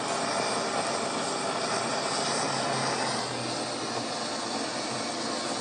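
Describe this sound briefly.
Scattered light metallic clinks and knocks as a steel casting jig and a stack of lead-acid battery plates are handled and set in place, over a steady background noise.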